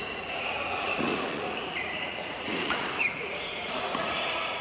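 Badminton play in a large, echoing hall: sharp clicks of rackets striking shuttlecocks, a few seconds apart, and high squeaks of shoes on the court mats, with indistinct players' voices behind.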